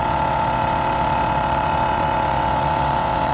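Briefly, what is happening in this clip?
GSPSCN dual-cylinder 12V portable air compressor running steadily with a pretty quiet, even drone as it pumps air into a flat truck tire from zero pressure.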